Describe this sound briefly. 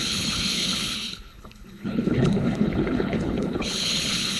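A diver breathing through a scuba regulator underwater.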